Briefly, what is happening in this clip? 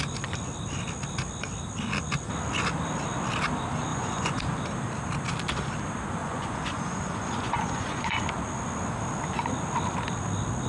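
A fixed-blade knife shaving curls from a stick of resinous fat wood: soft scraping strokes with scattered sharp clicks and knocks.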